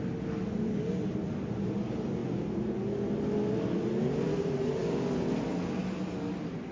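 Several sprint car V8 engines racing on a dirt oval, the pitches of more than one car overlapping and rising and falling as they go through the turns.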